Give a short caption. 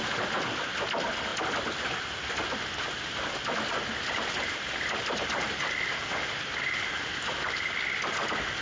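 Rain falling on a corrugated tin roof: irregular drops tapping and pinging on the metal over a steady patter.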